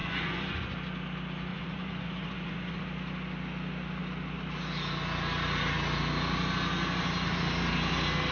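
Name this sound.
sawmill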